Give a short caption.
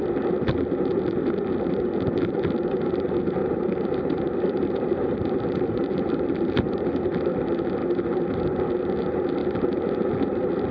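Steady rush of wind and tyre noise from a road bike riding in a group at about 40 km/h, with a few short sharp clicks now and then.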